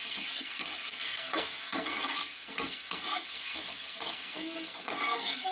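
Steel ladle scraping and knocking against a metal karahi while stirring potato cubes in hot oil, in irregular strokes over a light sizzle of the potatoes frying.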